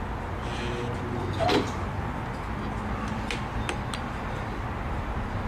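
A low steady hum with a few light clicks; the clearest comes about one and a half seconds in and the others are scattered later.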